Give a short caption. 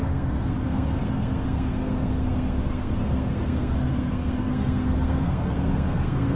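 Ikarus EAG E94 city bus under way, heard from inside the passenger cabin.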